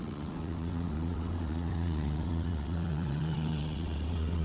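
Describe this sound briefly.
Steady low mechanical hum from the machinery of a standing passenger train.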